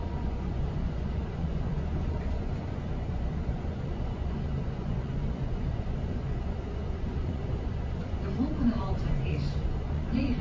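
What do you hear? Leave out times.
Cabin noise inside a VDL Citea electric bus on the move: a steady low rumble of road and drive noise with a faint high electric-motor whine.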